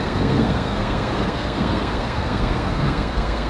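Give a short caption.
Steady rain falling, with a few low rumbles of thunder.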